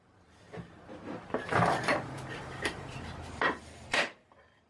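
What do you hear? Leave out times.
A wooden board struck down onto the pistons of a seized Ford flathead V8 block.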